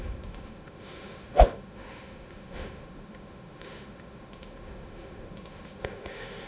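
A few computer mouse clicks at a desk, one louder click with a low thud a little under one and a half seconds in and fainter clicks scattered after it.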